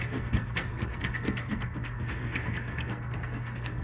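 A coin scratching the coating off a lottery scratch-off ticket in quick, rasping strokes, fewer and fainter in the second half.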